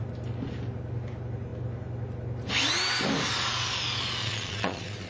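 Power drill with a driver bit screwing a screw through a bearing into wood. About two and a half seconds in, the drill motor spins up and runs for about two seconds, its whine falling in pitch, then stops with a click.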